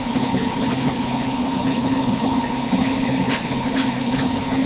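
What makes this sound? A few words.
machine hum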